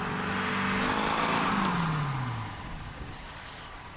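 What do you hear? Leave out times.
A 1995 Ford F-350's 7.3 L Powerstroke turbo-diesel V8 revving.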